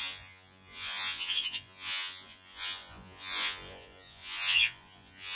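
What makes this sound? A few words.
budgerigar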